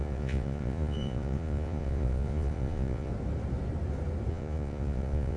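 Bus engine and running gear droning low and steady inside the cabin as the bus rolls slowly. A short high beep sounds about half a second in.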